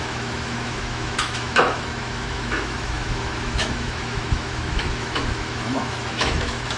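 Box fan running with a steady hum, while a bench grinder is handled by hand, giving about eight scattered light clicks and taps of metal.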